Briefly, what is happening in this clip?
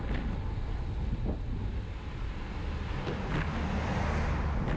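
Wind buffeting a GoPro's built-in microphone on a moving road bicycle, with road noise underneath.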